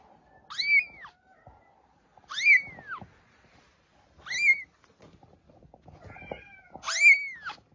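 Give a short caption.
Young kitten mewing repeatedly.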